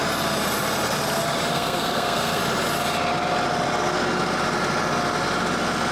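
Kioti compact tractor's diesel engine running steadily as the tractor drives slowly with a load in its front grapple.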